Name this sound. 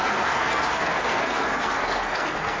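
audience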